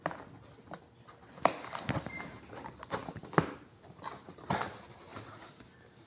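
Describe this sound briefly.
Cardboard pizza box being handled and its lid opened: irregular taps, knocks and scrapes of cardboard under the hands.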